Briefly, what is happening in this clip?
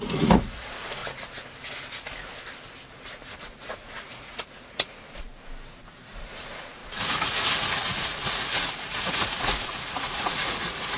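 Plastic food packaging being handled.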